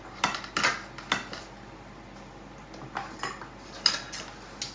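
Knives and forks clinking on plates and mussel shells clattering on a serving platter, in about ten scattered, separate clicks.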